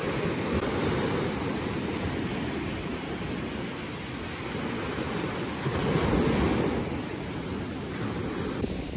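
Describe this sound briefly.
Small Lake Michigan waves breaking and washing up on a sandy shore, with wind buffeting the microphone.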